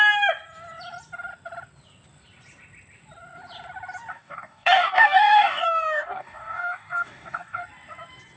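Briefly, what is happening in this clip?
Gamecock roosters crowing.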